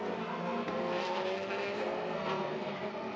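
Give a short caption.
Race car engines accelerating, several at once, their pitch rising in long overlapping sweeps.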